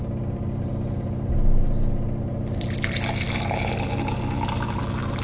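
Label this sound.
pouring water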